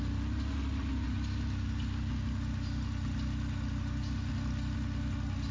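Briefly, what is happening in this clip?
Air-cooled flat-six of an early black Porsche 911 idling steadily, a low, even engine note.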